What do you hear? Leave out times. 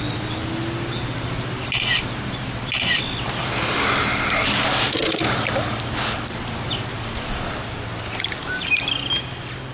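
Electric trolling motor humming steadily.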